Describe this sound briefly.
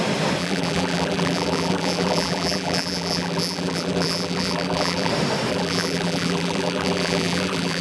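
Suburban electric multiple unit rolling slowly past, with a steady rumble from its cars.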